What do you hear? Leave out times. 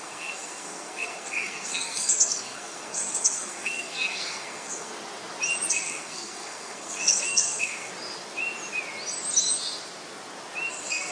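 Birds chirping.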